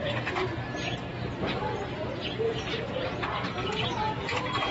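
Small clicks and knocks of a snakehead fish being handled and cleaned by hand over a basin of water, with faint short low calls in the background.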